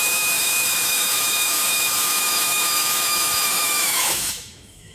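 Air ratchet running a bolt in: a steady high whine with air hiss for about four seconds, dropping in pitch as it winds down and stops.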